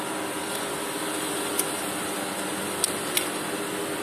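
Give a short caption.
Steady mechanical hum holding several low tones, like air-conditioning plant running, with a few light, sharp clicks scattered through.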